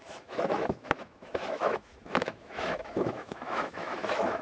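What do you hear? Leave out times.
Paper birch bark being worked loose from a felled log by hand and blade: irregular scraping, crackling and tearing as the bark sheet parts from the wood.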